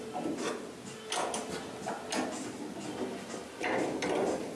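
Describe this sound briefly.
A steel C-clamp and a wooden block knocking and clattering against the VW bus's sheet-metal underframe as the clamp is fitted into place: a few sharp knocks.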